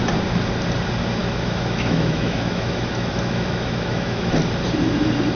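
Steady low room hum, like a fan or air conditioning running, with a few faint clicks.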